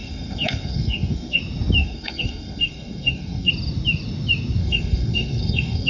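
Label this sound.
insects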